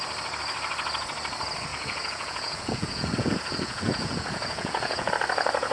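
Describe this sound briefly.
Distant gyroplane engine and propeller buzzing steadily, with insects chirping in a fast, regular pulse.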